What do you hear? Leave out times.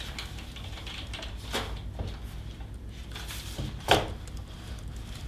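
Paper handling: sheets rustling and pages being turned, with scattered sharp taps and clicks.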